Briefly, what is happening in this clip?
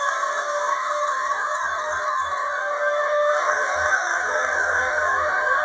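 HO scale Tangara model electric train running with its LokSound 5 sound decoder.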